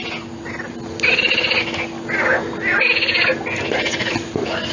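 Frogs calling: bursts of rapid rasping croaks, each about half a second long, repeating every second or two.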